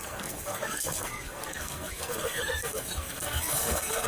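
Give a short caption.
Guinea pigs squeaking and chattering in short wavering calls, with scattered sharp clicks.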